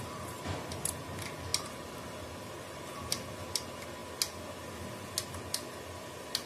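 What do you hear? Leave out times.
Irregular sharp clicks, a few at a time, from fingers pressing the small menu buttons on an LED par light's rear control panel while its DMX address is set. A faint steady tone runs underneath.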